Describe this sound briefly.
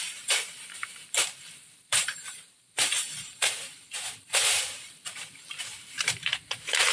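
Machete slashing through weeds and grass.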